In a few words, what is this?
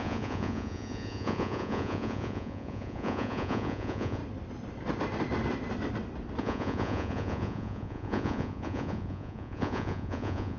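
freight train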